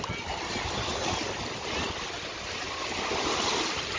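Small waves washing in over sandy shallows at the water's edge, with wind on the microphone.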